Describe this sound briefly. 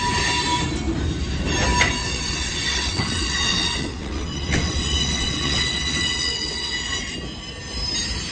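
Wheeling & Lake Erie freight train passing, wheel flanges squealing in several high, shifting tones over a steady low rumble of wheels on rail.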